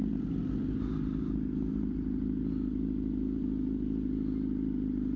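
Honda CBR600RR's inline-four engine running at a steady, unchanging pitch while the bike is ridden.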